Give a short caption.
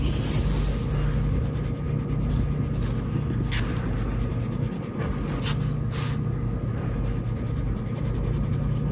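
Wax crayon rubbing back and forth on paper while colouring in, with a few light clicks and taps scattered through it.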